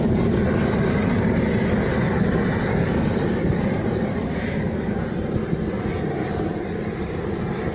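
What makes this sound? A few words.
gas torch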